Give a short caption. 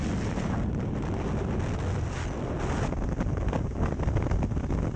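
Freefall wind blasting across an action camera's microphone.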